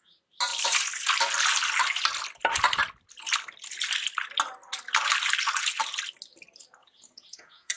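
Water sloshing and splashing in a stainless steel bowl as hands rub and wash shelled snail meat. The splashing starts about half a second in, comes in uneven bursts with short pauses, and grows faint for the last couple of seconds.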